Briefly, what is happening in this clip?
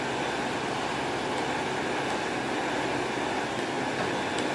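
A JCB 4DX backhoe loader's diesel engine running steadily as the machine works.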